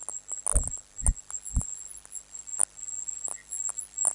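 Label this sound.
mouse click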